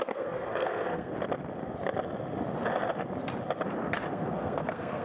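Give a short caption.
Skateboard wheels rolling over concrete pavement, a steady rumble with scattered sharp clacks of the board.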